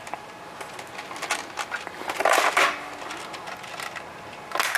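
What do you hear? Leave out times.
AK airsoft rifle shots.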